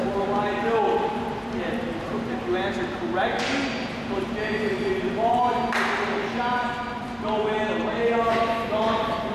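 A man's voice talking to a group in a gymnasium, with two sharp knocks about three and a half and five and a half seconds in.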